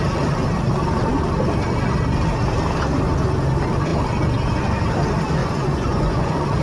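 Small boat's outboard motor running steadily at trolling speed, a low even drone with the wash of water around the hull.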